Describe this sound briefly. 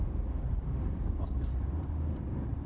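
Car driving on the road: a steady low rumble of engine and tyre noise, with faint scattered clicks.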